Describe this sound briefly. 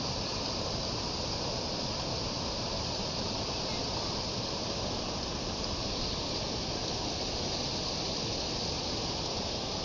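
Steady rush of stream water pouring from pipe outlets into concrete trout-farm raceways.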